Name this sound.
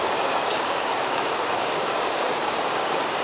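insect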